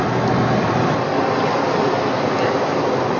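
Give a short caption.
Steady rush of wind and water noise out on the water, with no distinct calls, blows or clicks standing out.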